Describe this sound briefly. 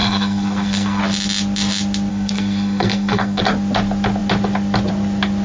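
High-voltage insulation tester applying 3750 volts through its probe to a wire in a lever connector: a steady hum with faint irregular crackling clicks.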